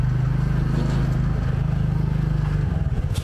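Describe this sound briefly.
Motorbike engine running steadily under way.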